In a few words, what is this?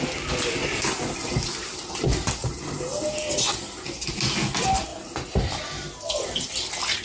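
water tap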